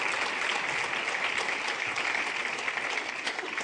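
Audience applauding, a dense, steady patter of many hands clapping that begins to die away at the very end.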